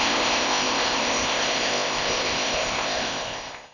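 Steady outdoor background ambience: an even hiss with a thin, high, steady tone running through it, fading out near the end.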